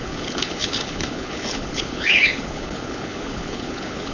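A small paper sachet of vanillin handled and torn open by hand: a run of light crackles, then a short, louder rustle a little after two seconds, over a steady hiss.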